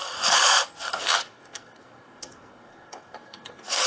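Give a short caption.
Cordless drill/driver spinning down the clutch cover bolts in about four short runs of whirring, with loud, sharp clicks between them.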